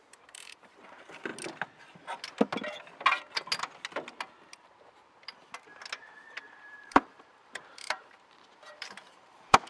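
Metal tools and engine parts clinking and clattering as hands work in a car's engine bay: a run of irregular sharp clicks and clanks, with the engine not running.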